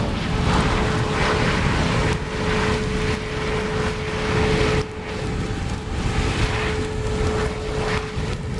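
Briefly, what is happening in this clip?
A John Deere tractor's diesel engine running steadily, mixed with the rushing noise of a boom-mounted propane ditch burner's flame and a steady hum.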